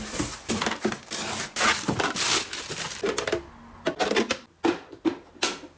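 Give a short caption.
Close-up handling sounds of plastic bathroom fittings and bottles: rapid irregular clicks, taps and knocks with some rustling and scraping as pieces are fitted and set in place.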